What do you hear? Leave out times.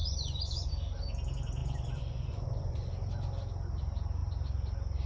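Outdoor summer ambience.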